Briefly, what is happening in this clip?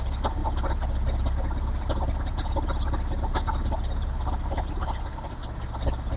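Yamaha Jupiter MX King's liquid-cooled single-cylinder engine idling steadily while coolant glugs from a jug into the open radiator filler neck. The refill is done with the engine running to purge air after a water pump seal replacement.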